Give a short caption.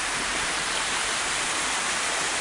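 Steady, even hiss with no voice and no distinct events.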